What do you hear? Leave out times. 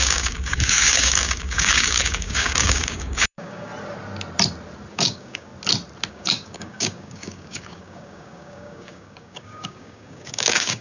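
Hands squeezing and pressing slime.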